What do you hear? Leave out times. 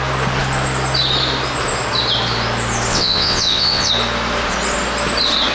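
Small songbirds singing: quick high chirps and short falling notes, repeated at irregular intervals.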